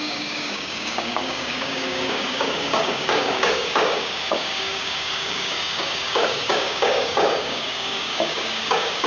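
Small Japanese wooden hand plane (kanna) shaving timber in a joint recess, in short rapid strokes that come in runs of a few per second with pauses between. A steady hiss runs underneath.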